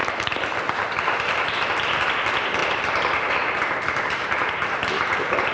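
A group of people applauding, dense steady clapping with sharp separate claps standing out near the start.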